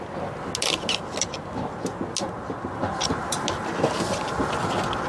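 Flathead screwdriver prying at the plastic locking tabs of the PCM's wiring connectors: a scatter of sharp plastic clicks and scrapes, bunched about a second in and again around two and a half to four seconds in.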